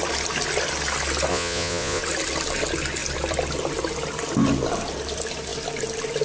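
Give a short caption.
Water from a garden hose running into a latex balloon, filling it.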